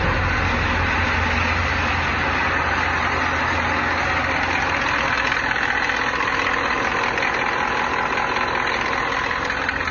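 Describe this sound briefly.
Ford 6.9L V8 diesel with a Banks Sidewinder turbo idling steadily after being started. It is heard from inside the cab.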